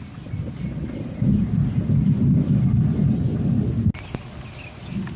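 Insects chirring in a steady high-pitched drone, over a low rumbling noise that grows louder about a second in and cuts off abruptly about three and a half seconds in.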